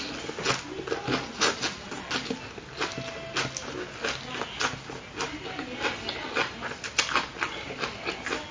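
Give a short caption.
A person chewing crisp, crunchy food close to the microphone, likely raw long beans and fresh vegetables, with many sharp, irregular crunches, a few of them much louder than the rest.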